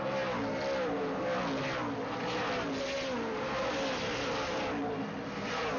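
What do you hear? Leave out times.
A pack of super late model stock cars racing past one after another, their V8 engines revving and wavering in pitch.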